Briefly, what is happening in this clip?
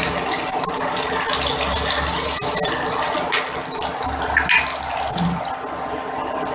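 Egg-and-semolina batter sizzling as it is spooned into hot oil in a nonstick frying pan over low heat: a steady frying hiss, loudest as the batter first hits the oil. A few sharp clicks of the metal spoon and the spatula against the pan cut through it.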